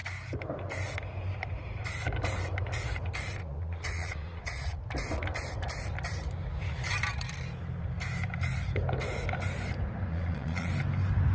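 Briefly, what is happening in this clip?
Rust-Oleum chrome spray paint hissing from an aerosol can in many short bursts with brief pauses between them, as the headlight housings are coated.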